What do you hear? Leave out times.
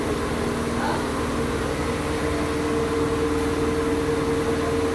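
Berlin S-Bahn class 485 electric train standing with its auxiliary equipment humming steadily: a few steady tones over an even noise.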